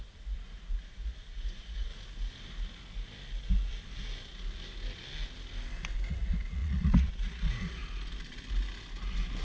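Dirt bike engine revving as a rider climbs the trail, getting louder from about six seconds in, with short rises and falls in revs over a low rumble.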